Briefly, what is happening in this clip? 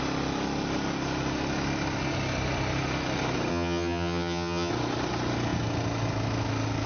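ATV engine running while riding along a sandy trail, heard from the rider's seat.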